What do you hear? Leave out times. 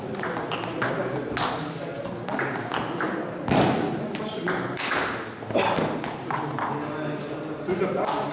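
Table tennis ball clicking back and forth off bats and table in quick rallies.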